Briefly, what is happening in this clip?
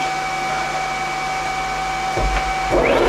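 CNC router's spindle running with a steady whine.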